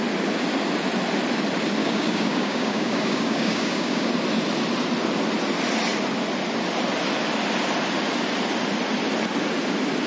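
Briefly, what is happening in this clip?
Rough-sea surf breaking against a rocky shore: a steady rush of white water, swelling slightly now and then.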